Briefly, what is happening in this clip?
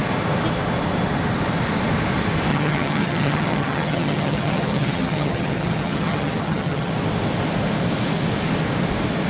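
A parked Airbus A380 airliner with its onboard systems running: a steady high whine over a low rumble, unchanging.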